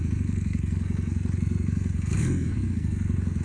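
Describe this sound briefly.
Custom motorcycle engine running.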